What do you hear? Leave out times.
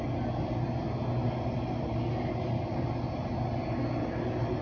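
Steady low mechanical hum and rumble with several constant tones and a faint high whine, unchanging throughout: the background drone of an indoor swimming pool hall.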